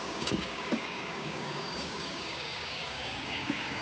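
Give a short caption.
Shark vacuum cleaner running steadily, its wand and crevice tool sucking along the carpet edge, with a high whine over the steady rush of air.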